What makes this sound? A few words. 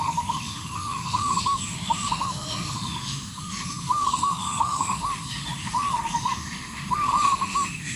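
bird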